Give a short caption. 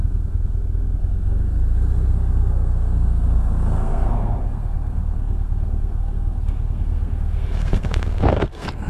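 Motorcycle engine running steadily on the move, heard from the bike with wind and road noise.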